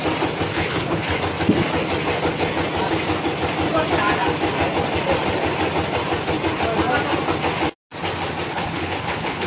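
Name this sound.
sawmill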